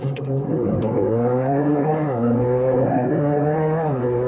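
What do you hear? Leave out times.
Ford Explorer ST's 3.0-litre twin-turbo EcoBoost V6, fitted with an aFe cold air intake, accelerating at full throttle from a launch.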